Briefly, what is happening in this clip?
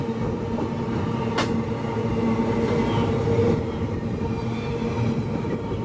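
Empty iron-ore hopper wagons of a freight train rolling past close by.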